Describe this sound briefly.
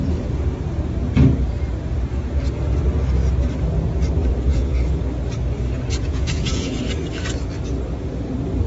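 Handling noise from a small plastic remote bass knob being turned over in the hand.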